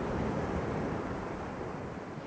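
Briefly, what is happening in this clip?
Sea waves washing.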